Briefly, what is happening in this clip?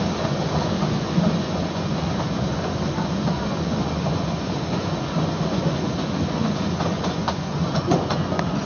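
Narrow-gauge park train running behind a 4-4-0 steam locomotive: a steady rumble of the wheels on the rails.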